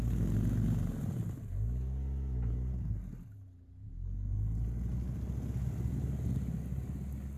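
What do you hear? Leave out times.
Engine of a balloon-tyred ATV revving under load as it churns through deep bog mud.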